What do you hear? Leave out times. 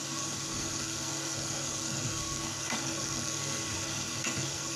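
Potato sticks deep-frying in a small pan of hot oil: a steady sizzle and bubbling, over the steady hum of an induction cooktop.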